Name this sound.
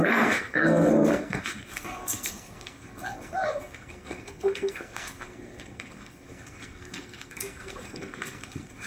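puppy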